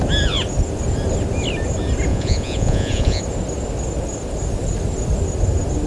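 Wild birds calling at a waterhole: a quick run of short, arching calls in the first half, fading out about halfway through, over a steady low rumble of wind on the microphone.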